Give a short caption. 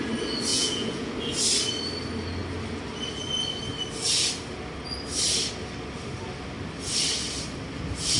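Short swishing strokes of a broom and a scrubbing pad over a wet stamped-concrete floor, about ten at uneven intervals, over a steady low rumble.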